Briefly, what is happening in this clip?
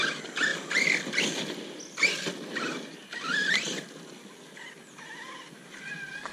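Brushless electric motor of a Redcat Landslide XTE 1/8-scale RC monster truck whining up and down in pitch as it accelerates and slows, with tyres scrabbling on dirt and gravel.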